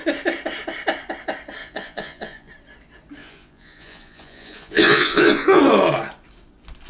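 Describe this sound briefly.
People laughing, a quick run of short 'ha' pulses.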